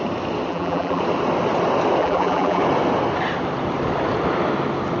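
Steady wash of shallow sea water lapping at the shore, with some wind on the microphone, swelling slightly in the middle.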